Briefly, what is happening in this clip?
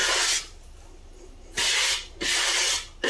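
A hand sweeping chopped rosemary needles across a wooden cutting board into a metal steamer basket.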